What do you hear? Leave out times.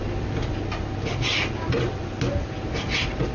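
Kitchen knife slicing raw chicken breast and knocking on a wooden cutting board: a handful of faint, irregular soft knocks, one a sharper click.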